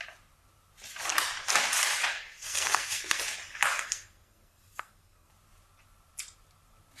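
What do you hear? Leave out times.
Newspaper pages being turned and handled.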